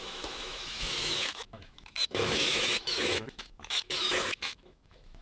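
Cordless drill boring a hole through a metal motorcycle mudguard, running in stops and starts, loudest about two to two and a half seconds in and dying down near the end.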